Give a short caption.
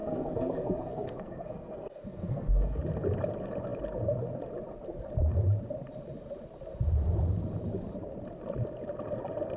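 Muffled underwater water sound: a continuous low rumbling and gurgling.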